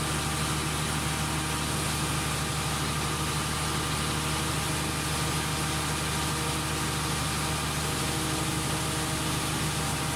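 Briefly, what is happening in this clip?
Cummins 200 kW diesel generator set engine running steadily at its governed 1500 rpm, producing 50 Hz power.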